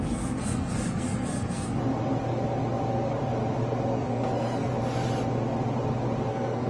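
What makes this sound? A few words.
wallpaper smoothing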